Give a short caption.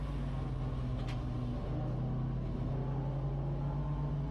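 Alfa Romeo 1600 GTA's twin-cam four-cylinder engine, heard from inside the stripped race car's cabin, working through the gears.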